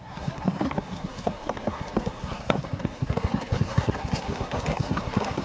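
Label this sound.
horse hooves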